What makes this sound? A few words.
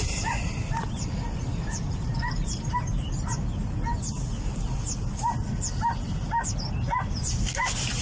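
dog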